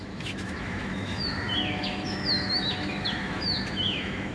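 Songbirds calling at dawn: a run of short, high whistled notes, several sliding down in pitch, over a steady low background hum, fading in at the start.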